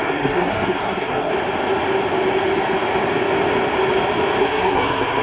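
Boeing 747-8 freighter's four GEnx turbofan engines running at low taxi power as the jet rolls slowly on the runway: a steady, loud jet roar with one held tone running through it.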